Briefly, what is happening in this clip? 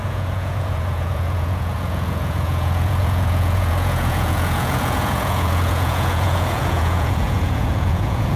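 JR Shikoku 2000 series diesel railcar train approaching along the platform and running close past: a low diesel engine rumble growing steadily louder.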